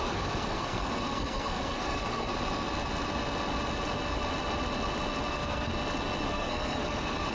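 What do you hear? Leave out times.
Radio-controlled car's motor and drivetrain running with a steady whine made of several pitches that drift slightly as the speed changes. It is heard from the car's onboard camera over a continuous rumble of tyres on gravel and wind.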